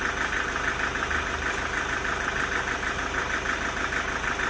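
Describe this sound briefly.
Band sawmill machinery running steadily, a continuous engine-like drone with a strong mid-pitched hum that holds at one level.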